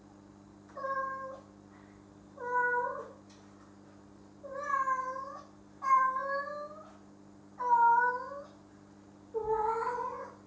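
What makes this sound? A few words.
cat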